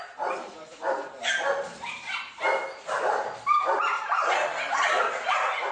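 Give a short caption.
Several German shepherd puppies barking and yipping over and over, their short calls overlapping with hardly a break.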